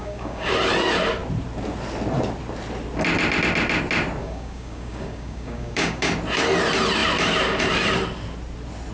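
Hand-tool work on a car's exhaust from underneath, as aluminum flashing is fitted around the exhaust pipe: several bursts of metal scraping and clattering. Around three seconds in there is a quick, even run of clicks lasting about a second, then two sharp clicks near six seconds and a longer scraping burst.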